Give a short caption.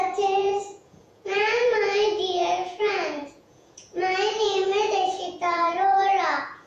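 A young girl singing in a high voice, a devotional-sounding verse in about five phrases with short pauses for breath between them.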